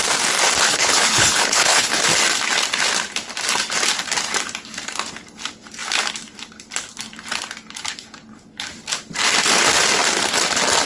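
Parchment paper crinkling and rustling as it is handled, sparser and quieter in the middle and louder again near the end as the sheet is lifted.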